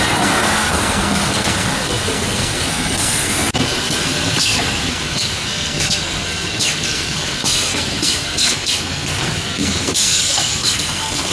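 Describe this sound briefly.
Automatic cable coiling and strapping machine running: a steady mechanical noise with bursts of air hiss from its pneumatic cylinders.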